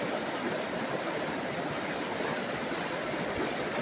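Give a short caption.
Shallow, fast river water rushing steadily over stones and riffles.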